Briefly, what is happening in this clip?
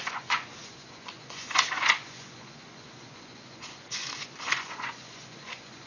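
Pages of a paperback book being leafed through by hand.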